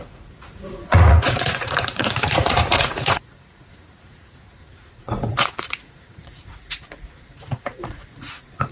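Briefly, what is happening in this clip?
A kitchen knife cutting cheese and knocking against a ceramic plate and plastic containers: scattered clicks and clinks.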